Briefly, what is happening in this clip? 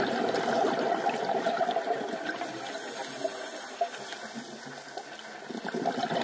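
Scuba diver breathing through a regulator underwater: a thin hiss on each breath in.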